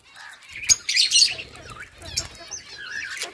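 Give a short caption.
A flock of budgerigars chirping and chattering, with several brief bursts of wing flapping as birds land on and take off from their food basket.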